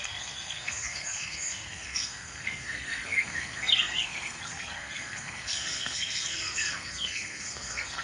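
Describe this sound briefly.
A dawn chorus of many birds chirping: quick, high, falling notes from several birds overlapping without a break, over a faint steady outdoor hiss.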